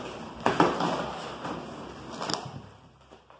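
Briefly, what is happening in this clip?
Cardboard shipping box being opened by hand: flaps pulled up and bent back, with rustling and scraping of cardboard and a few sharp tearing or snapping sounds.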